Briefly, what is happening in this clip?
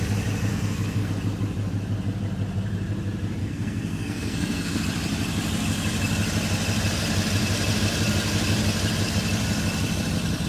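1977 Corvette's small-block V8 idling steadily through chrome side-pipe exhausts, its even firing pulses running without revving.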